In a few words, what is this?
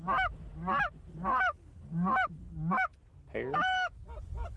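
goose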